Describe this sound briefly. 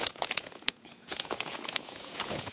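Clear plastic packaging bag crinkling and crackling as it is handled, in irregular clusters of crackles and clicks.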